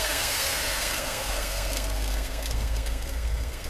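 Water poured into a hot, oiled skillet of searing diced sweet potatoes, hissing and sizzling steadily as it hits the pan. The sizzle eases off over the last couple of seconds, with scattered crackles.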